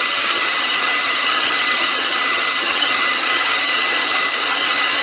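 Hair dryer running steadily with a high whine, blowing hot air onto a tablet's screen edge to soften the glue under the glass. Near the end it is switched off and winds down.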